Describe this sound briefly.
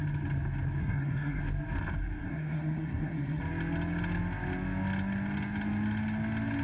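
Peugeot 205 GTi race car's four-cylinder engine under hard racing load, heard from inside its stripped cabin.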